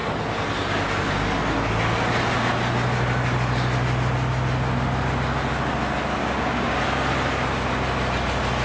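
Large engine-driven circular stone saw running steadily as its blade cuts through a marble block: a constant engine hum under a dense grinding hiss. The hum's pitch steps up slightly about one and a half seconds in.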